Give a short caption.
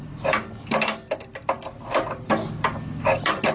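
Adjustable wrench clicking and clinking against the brass unloader valve on a pressure washer pump as the fitting is unscrewed a bit at a time, the wrench being turned and repositioned: many short, sharp metal clicks at an uneven pace.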